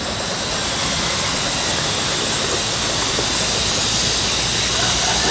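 Steady, even hiss of outdoor background noise.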